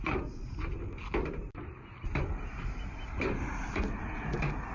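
Footsteps of a person in clogs walking down a dock gangway ramp and onto the dock: about six separate knocks, roughly one a second.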